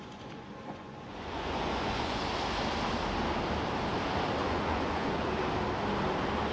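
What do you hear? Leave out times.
City street traffic.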